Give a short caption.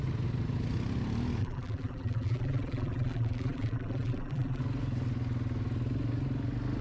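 ATV engine running under a varying throttle, its pitch swelling and easing several times.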